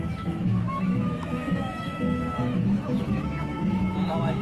Lisbonne, Portugal - Feira da Ladra: flea market
Feira da Ladra: flea market that takes place every Tuesday and Saturday in the Campo de Santa Clara (Alfama)